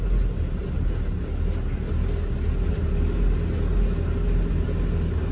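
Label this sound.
truck engine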